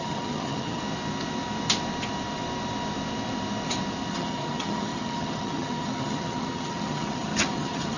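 Steady machine-room hum and hiss from a bank of Ampex 2-inch quadruplex videotape machines, with a constant thin high tone running under it. A handful of sharp clicks break through, the loudest about one and a half seconds in and again near the end.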